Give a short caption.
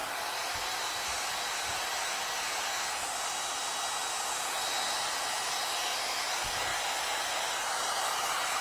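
Handheld blow dryer running steadily, drying wet glitter paint: an even rush of air with a faint high whine.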